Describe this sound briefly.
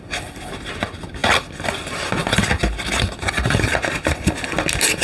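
Cardboard packaging boxes being handled and opened by hand: irregular knocks, scrapes and rubbing of cardboard.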